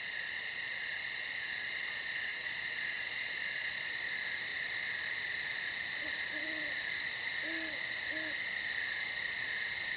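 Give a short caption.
A steady chorus of chirping insects.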